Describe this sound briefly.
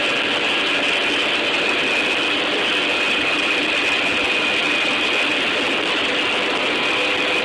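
Jawa Babetta 207.500 moped's small single-cylinder two-stroke engine running at a steady cruising speed while riding, loud and even, its pitch holding nearly constant.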